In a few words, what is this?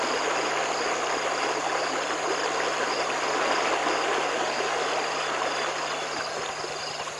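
water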